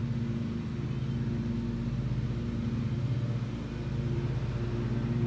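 An engine running steadily at idle, a low even drone that holds the same pitch throughout.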